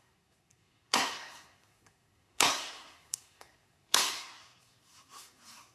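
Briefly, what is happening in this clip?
A heavy cleaver chopping through raw pork ribs, bone and all, on a bamboo cutting board.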